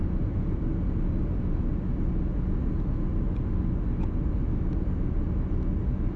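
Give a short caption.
Steady low drone of a ship's running machinery with a constant hum. A few faint, scattered clicks from small tools touching the metal sensor block.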